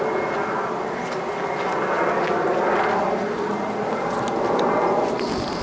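Street traffic: the steady drone of motor vehicles, with one passing by and swelling then fading about two and a half seconds in.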